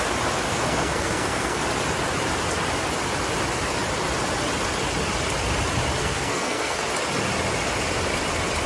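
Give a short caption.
Heavy rain pouring steadily on a street, an even hiss.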